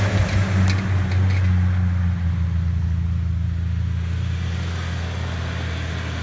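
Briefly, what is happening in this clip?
Off-road 4x4s, Nissan Patrols and a Land Rover Defender, drive past one after another on a dirt track, engines running. The engine note rises as the first one pulls away.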